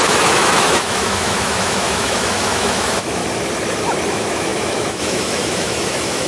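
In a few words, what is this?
stream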